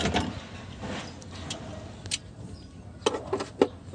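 Socket wrench working the bolts of an engine's timing belt cover: irregular sharp metallic clicks and clinks, with a cluster of them near the end.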